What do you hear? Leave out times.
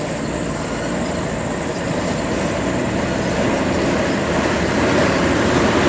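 A Scania P420 diesel tractor-trailer hauling an excavator on a low-bed trailer, driving slowly over gravel: engine, tyres crunching on gravel and the rattle and grind of the heavy trailer, growing steadily louder as it comes up close and passes.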